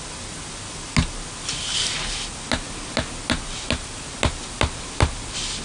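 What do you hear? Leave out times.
Active stylus pen's tip tapping and sliding on an iPad's glass screen while handwriting.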